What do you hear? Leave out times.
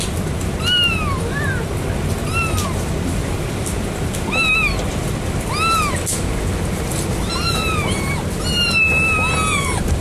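Several kittens meowing over and over: short, high-pitched mews that rise and fall, one after another and sometimes overlapping, over a steady background hiss.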